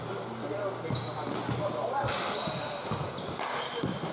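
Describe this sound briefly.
A basketball dribbled and bounced on an indoor gym court, a run of sharp thuds, with short high sneaker squeaks as players run and cut. Players' voices call out in the echoing gym.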